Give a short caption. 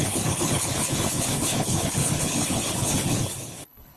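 Handheld butane gas torches running, a loud steady rushing hiss of flame.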